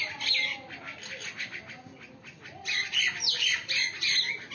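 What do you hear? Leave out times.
Common mynas fighting, giving a dense stream of harsh, scratchy squawks and screeches.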